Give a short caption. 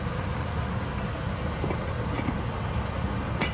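Fish and pineapple broth boiling in a pan on a gas stove, a steady bubbling hiss.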